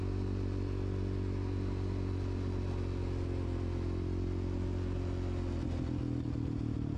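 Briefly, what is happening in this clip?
Yamaha Raptor 700 quad's single-cylinder engine running at low revs.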